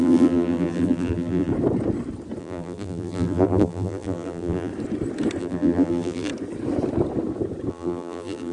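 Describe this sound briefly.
Dog sled running over snow: a steady rushing scrape of the runners that swells and fades, with a few sharp knocks and wind on the microphone.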